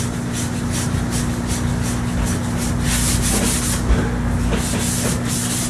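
Abrasive rubbed back and forth along a Crosman 760 air rifle's metal barrel to polish out rust speckles and machining ridges, as a rapid scratchy rasp. It runs at about four quick strokes a second, then changes to longer, louder strokes a little past halfway.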